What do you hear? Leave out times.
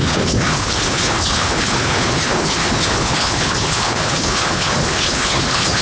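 Hand brush scrubbing wet, soapy kimono cloth on a steel washing table in traditional araibari washing, over a steady hiss of running and splashing water.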